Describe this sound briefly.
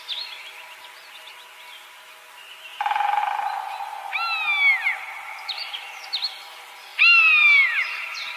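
Bird-like calls.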